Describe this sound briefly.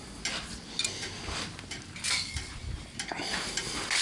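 Light clinks and knocks of steel blacksmith tools being handled.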